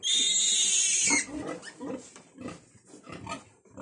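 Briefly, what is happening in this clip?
Newborn piglet squealing in distress while held and handled for its umbilical cord to be cut.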